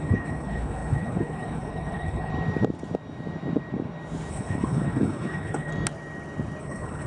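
Low drone of West Coast Railways class 57 and class 47 diesel-electric locomotives approaching from a distance with empty coaching stock, mixed with wind buffeting the microphone. A faint steady high tone runs under it, and a single sharp click comes about six seconds in.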